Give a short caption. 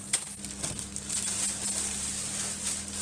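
Clear plastic wrapping crinkling and rustling as it is pulled off a packaged handbag.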